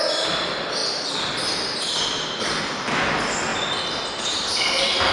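Basketball game in a large sports hall: sneakers squeaking again and again on the wooden court and a basketball bouncing.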